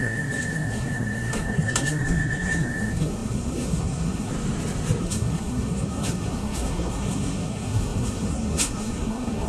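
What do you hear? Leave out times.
Pesa Foxtrot tram's door-closing warning.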